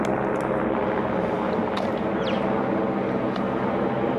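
Electric rack-railway railcar of the Jungfrau Railway approaching, a steady hum from its motors and drive, with a few sharp clicks, a louder one about two seconds in.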